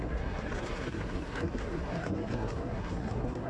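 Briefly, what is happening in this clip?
Wind rushing over the camera microphone with the rumble and rattle of a mountain bike's tyres and frame on a dirt freeride trail during a descent.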